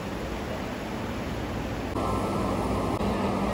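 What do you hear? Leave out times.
Steady outdoor background rush, like wind and distant traffic, with no single clear source.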